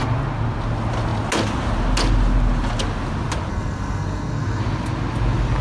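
Street background: a steady low rumble of road traffic, with a few sharp clicks or knocks, the loudest about one and a half seconds in.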